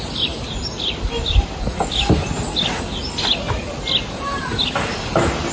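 A knife cutting through soft dough and knocking on a wooden cutting board a few times, the loudest knock about two seconds in. A bird chirps in short repeated notes in the background.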